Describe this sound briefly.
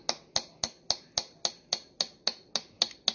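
A small hammer striking and cracking brittle pieces in a box.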